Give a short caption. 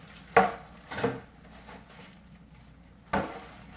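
Plastic Ultimate discs in thin plastic bags knocking and clacking against one another as they are handled and stacked: about five sharp knocks spread through, with quieter plastic handling noise between.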